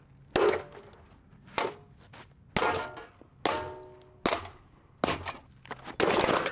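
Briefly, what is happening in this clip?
A Westinghouse Comet ceiling fan being smashed to pieces: about twenty sharp crashing blows, its plastic housing, light cover and blades cracking and breaking.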